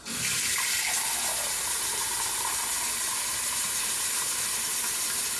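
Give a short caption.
Kitchen faucet running into a glass measuring cup held over a stainless steel sink, a steady rush of water filling the cup.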